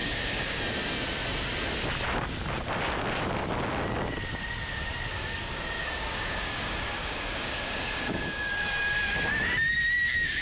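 Wind rushing over the microphone during a zipline ride, with the trolley's pulleys running along the steel cable as a steady high whine. The whine holds for several seconds and rises in pitch near the end.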